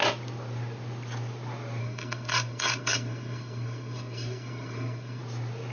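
A sharp click of small craft scissors being handled at a cutting mat, then three softer clicks in quick succession about two and a half seconds in, over a steady low hum.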